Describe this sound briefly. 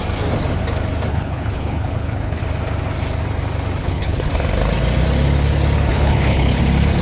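Diesel engines of farm tractors and a JCB backhoe loader running steadily at a soil-loading site, with a heavy low engine note throughout.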